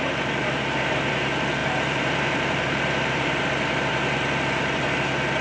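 Engine of the hydraulic rescue-tool power unit running steadily, feeding the spreader through its hoses. It makes a constant, unchanging engine noise.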